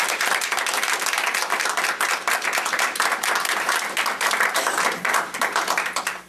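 Audience applauding with dense, steady clapping that stops fairly abruptly near the end.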